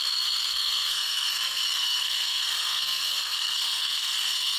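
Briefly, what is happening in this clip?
Corded electric power tool with a high-speed motor.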